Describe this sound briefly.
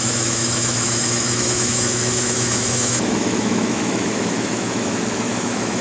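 Kenmore Elite front-load washer running a cycle with its panels off: a steady motor hum and drum rumble under a high hiss.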